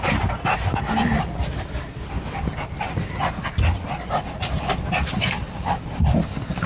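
Small dogs panting and scuffling as they roll about on a shaggy rug, with a sharp knock about six and a half seconds in.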